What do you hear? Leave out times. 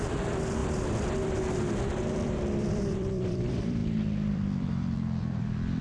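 Motorcycle engine at speed, heard from an onboard camera with air rushing over the microphone.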